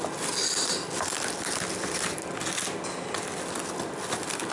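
Clear plastic wrap crinkling as it is stretched over a baking pan and pressed down by hand, in irregular small crackles.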